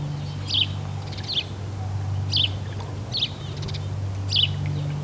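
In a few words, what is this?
animal call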